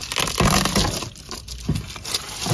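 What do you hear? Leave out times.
Window covers being pulled down and handled inside a car: plastic sheet and foil bubble-insulation panels crinkling and rustling, with irregular knocks and thuds.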